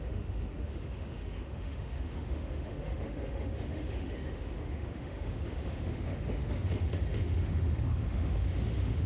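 A train rolling past with a steady low rumble of wheels on rail, growing a little louder about two-thirds of the way through.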